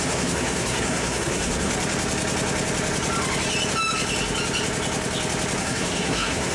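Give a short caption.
An engine running steadily at idle, a constant drone with a fast even throb.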